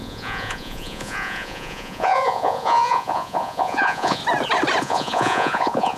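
Farmyard poultry, chickens and turkeys, calling. A few faint calls at first, then from about two seconds in a busy run of loud clucking and calls.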